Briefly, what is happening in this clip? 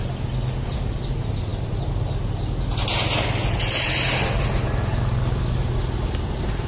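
Outdoor background noise.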